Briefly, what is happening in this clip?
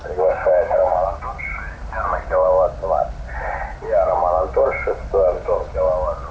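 A distant radio amateur's voice received on single sideband through the small loudspeaker of a Malahit DSP SDR receiver tuned to 14.138 MHz on the 20-metre band, picked up by a home-made magnetic loop antenna.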